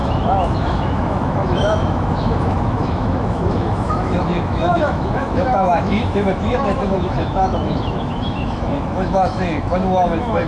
lisbon, campo dos martires - park cafe
park cafe ambience